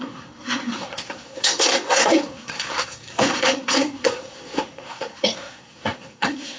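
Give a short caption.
Tools and accessories being hung and set down on a steel-tube welding cart: a string of irregular metal knocks and clatters, some ringing briefly.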